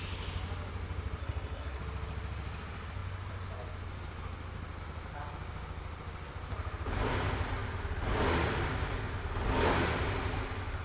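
2022 Honda CB150X's single-cylinder engine cranked on the electric starter and catching within about a second, then idling steadily. It is revved twice near the end, each rev swelling and falling back to idle.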